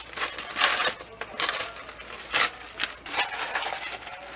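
Paper wrapping crinkling and rustling in irregular bursts as a small wrapped gift is unwrapped by hand.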